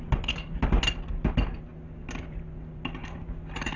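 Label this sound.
heat gun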